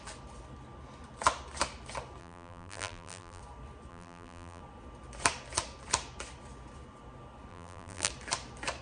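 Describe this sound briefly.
A deck of tarot cards shuffled by hand, cards passed and slapped from one hand to the other.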